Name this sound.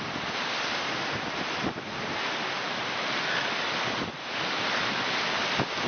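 river rapids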